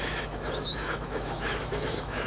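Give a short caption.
Woodland birds chirping.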